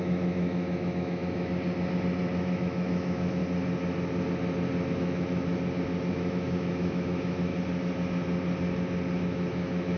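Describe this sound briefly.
An engine running at a steady, constant speed: a loud, even drone that holds one pitch without changing.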